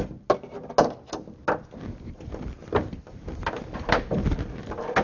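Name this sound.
electrical cord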